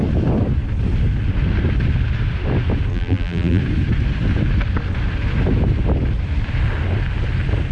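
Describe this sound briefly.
Wind rushing over the microphone of a mountain bike descending fast on a loose pumice and gravel trail, with the tyres crunching over grit and short clatters as the bike rattles over bumps.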